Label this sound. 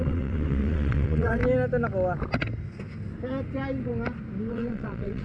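traffic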